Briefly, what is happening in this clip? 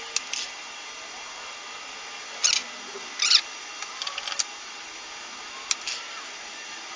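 Hands working glued sheet latex, pressing and smoothing a seam: scattered short, sharp rubbing and crackling sounds over a faint steady hiss.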